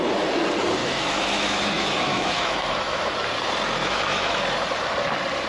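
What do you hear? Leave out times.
Mahindra Scorpio SUV's engine working under load as it climbs a steep, loose gravel drive, with the tyres on the gravel.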